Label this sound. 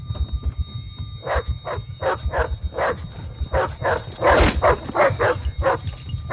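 dog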